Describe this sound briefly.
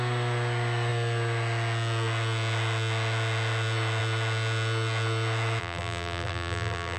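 Drone motors and propellers humming steadily, heard through the onboard camera: a low hum with a stack of overtones whose pitch shifts slightly as the aircraft banks.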